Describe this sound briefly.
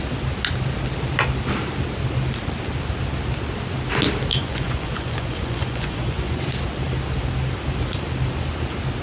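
Metal scissors snipping through lipsticks, lip balm and crayon sticks: scattered sharp snips and clicks at irregular intervals, over a faint low hum.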